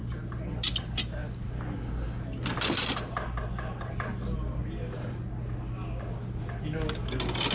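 Silver-plated spoons and forks clinking against each other as they are picked through in a box of loose flatware. There are a couple of light clinks, a louder cluster about three seconds in, and another run of clinks near the end.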